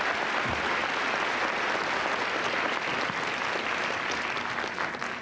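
Studio audience applauding steadily, tailing off slightly near the end.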